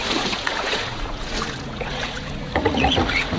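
Water lapping around a plastic pedal boat in shallow water, with a low uneven rumble and a few light knocks.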